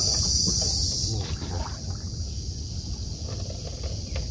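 A high, steady chorus of insects that cuts off suddenly about a second in, over a low rumble with a few faint knocks.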